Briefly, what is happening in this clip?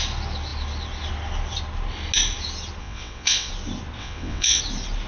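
Straight razor being honed on a small wet Thuringian slate hone: a sharp click each time the razor is flipped over and its Kapton-taped spine meets the stone.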